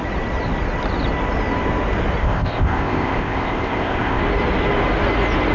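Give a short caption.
Airbus A330-900neo's Rolls-Royce Trent 7000 jet engines at takeoff power during departure: a steady jet noise with a faint constant whine, growing steadily louder as the airliner approaches.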